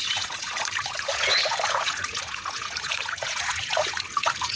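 Running tap water pouring and splashing over salted napa cabbage leaves as hands rinse them in a plastic tub. The leaves are being washed free of salt brine.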